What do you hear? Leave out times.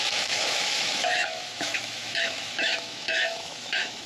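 Meat sizzling steadily as it fries on a steel discada disc.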